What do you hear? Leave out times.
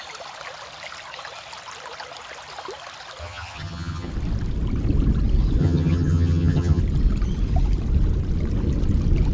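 Water trickling in a shallow enclosure pool.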